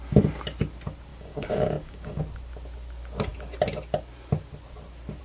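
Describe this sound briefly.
Irregular small plastic clicks, taps and scrapes from the white plastic housing of an AUKEY SH-PA1 smart plug as it is handled and its glued lid is pried at with a metal pick.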